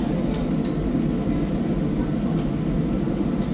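Meat sizzling on a tabletop Japanese BBQ grill, a steady crackling hiss over a low hum, with a few faint clicks.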